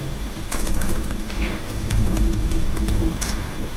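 Typing on a computer keyboard: a run of irregular key clicks as a terminal command is edited and entered.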